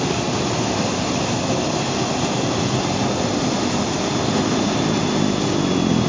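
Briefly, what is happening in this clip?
Boeing 757-200's twin jet engines running at low taxi thrust as the airliner rolls close by and turns away: a steady rush with a whine.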